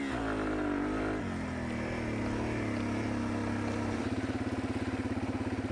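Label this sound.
motorcycle engine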